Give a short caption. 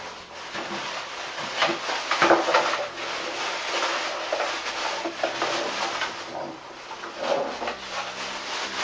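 Clear plastic bag crinkling and rustling as it is pulled off a plastic-bodied electric cupcake maker, with the odd knock of the appliance being handled.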